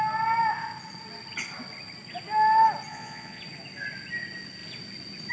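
Distant hunting dogs yelping and baying while searching brush for wild boar: three drawn-out cries that sag in pitch at the end, the loudest about two and a half seconds in. A steady high insect whine runs underneath.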